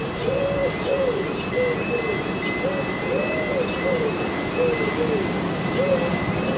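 A pigeon cooing: a string of soft, low, rising-and-falling coos in groups of two or three, with a faint high regular peeping behind it.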